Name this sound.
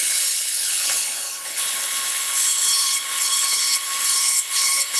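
power grinder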